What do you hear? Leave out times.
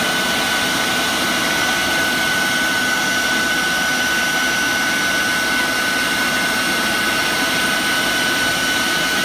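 CNC router cutting a SIP panel: the spindle holds a steady high whine over a constant rushing noise from the cut and the dust extraction.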